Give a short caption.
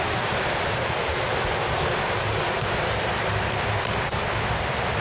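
Scattered sharp thuds, about ten over the span, of a football being struck and caught during goalkeeper drills on artificial turf, over a steady background hiss.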